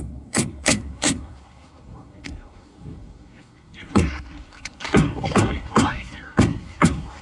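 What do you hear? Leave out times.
Pneumatic coil roofing nailer firing nails through asphalt shingles in quick runs of about four sharp shots. The runs come several times.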